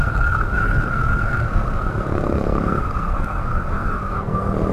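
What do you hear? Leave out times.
Motorcycle riding at speed: engine running under load with heavy wind rush and a steady whine that slowly falls in pitch.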